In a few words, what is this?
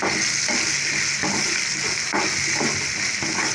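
frying pan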